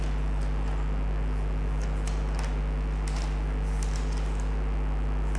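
A steady low background hum, with a few faint light clicks scattered through it.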